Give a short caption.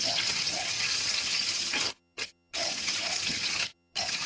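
Sliced onions and garlic sizzling in hot oil in a metal wok beside fried pork bits, with a metal spatula scraping and stirring against the pan.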